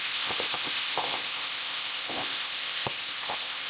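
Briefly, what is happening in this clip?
Frozen beef-and-cheese köfte frying in a hot, lightly oiled grill pan, put in straight from frozen: a steady sizzling hiss with scattered small pops and crackles.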